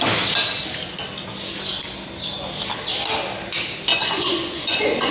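Metal spoons clinking against ceramic bowls and plates as food is served and eaten, in a scattering of sharp, irregular clinks.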